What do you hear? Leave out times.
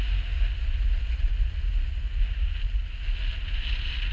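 Wind buffeting a GoPro camera's microphone during a downhill run on snow, a steady low rumble.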